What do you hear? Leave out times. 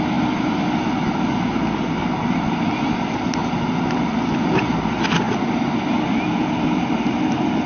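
JCB 3DX backhoe loader's diesel engine running steadily under load as the rear arm digs into earth and bamboo roots, with a few short sharp clicks or knocks from the working backhoe.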